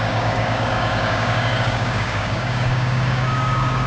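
A steady low engine hum that grows louder about two and a half seconds in, with a steady high beep starting near the end.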